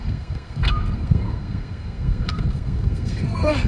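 Wind buffeting the microphone as a steady low rumble, with two short sharp clicks about a second apart, each followed by a brief ring. A man's voice comes in near the end.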